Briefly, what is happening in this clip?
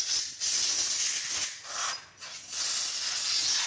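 Compressed-air blow gun hissing as it blasts dust out of a scooter's CVT clutch shoe assembly and pulley parts.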